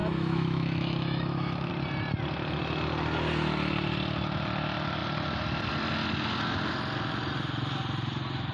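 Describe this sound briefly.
Road traffic heard from a moving vehicle: a steady engine hum that drifts up and down in pitch, over road and wind noise, with motorcycles passing close by.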